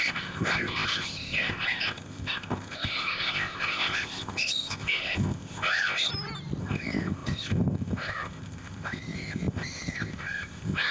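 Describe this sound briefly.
A flock of seagulls calling, many short cries overlapping.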